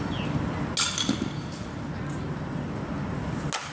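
A metal softball bat cracks sharply against a softball once, near the end, over a steady low rumble. A louder clank with a short metallic ring comes about half a second in.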